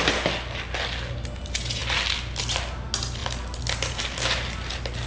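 Stiff clear plastic blister packaging crackling and crinkling in irregular bursts as it is handled and pulled apart, over a steady low hum.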